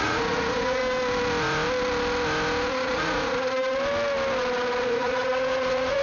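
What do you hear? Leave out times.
250-size FPV mini quadcopter's brushless motors and propellers, heard from its own onboard camera.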